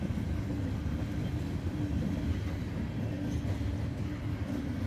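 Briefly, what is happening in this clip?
Loaded coal hopper cars of a CSX freight train rolling by, their wheels on the rails making a steady low rumble.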